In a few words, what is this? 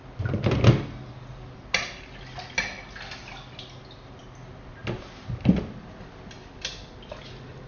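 kitchen sink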